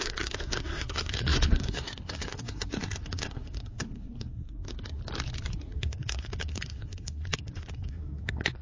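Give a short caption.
Plastic bait packages crinkling and rustling as soft-plastic lures are pulled from a bait binder, many short crackles and clicks over a steady low rumble.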